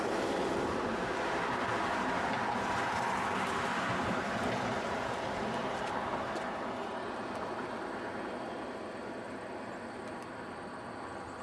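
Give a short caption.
Amtrak passenger train cars rolling past on the rails with a rushing wheel noise and some clickety-clack. The sound eases as the rear of the train draws away.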